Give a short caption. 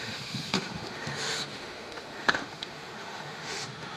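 Skatepark background: a few sharp knocks and clatters.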